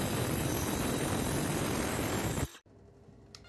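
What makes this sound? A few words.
multi-tool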